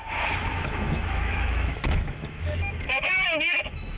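Car driving at speed: a steady rush of engine and road noise, broken by a sharp click about two seconds in. A man's voice speaks briefly near the end.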